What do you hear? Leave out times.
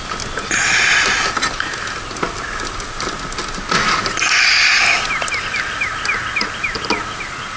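Hands working wiring and spade connectors on an air conditioner's run capacitor: scattered light clicks, rattles and rustling.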